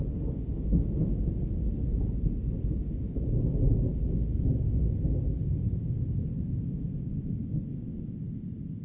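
Rolling thunder rumbling low and continuously. It swells about a second in and again around four seconds, then slowly fades.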